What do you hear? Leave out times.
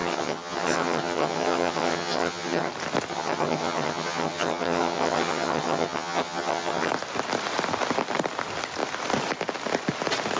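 Heavy rain falling on an open umbrella held just overhead: a dense stream of sharp drop hits on the canopy over a steady hiss of rain on the paving and plants around.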